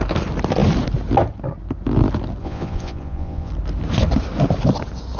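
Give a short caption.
Irregular clicks, taps and knocks with rustling, from hands handling small dashboard bolts, a socket tool and cardboard.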